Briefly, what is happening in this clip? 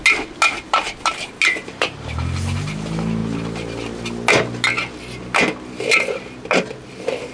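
Metal spatula clanging against a wok while noodles are stir-fried, in sharp ringing strikes.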